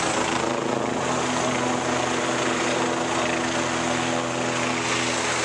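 Police helicopter overhead, its rotor and engine running with a steady drone.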